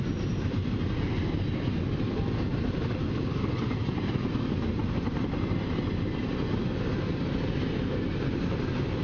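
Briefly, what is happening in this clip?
Intermodal freight train's double-stack well cars, some loaded and some empty, rolling past at speed: a steady, unbroken rumble and rattle of steel wheels on rail.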